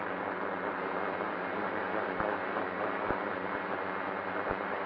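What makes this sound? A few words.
drone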